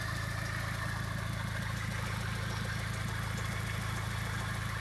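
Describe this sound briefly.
A Citroen Berlingo's 2.0 HDi DW10TD four-cylinder diesel idling steadily with the oil filler cap off.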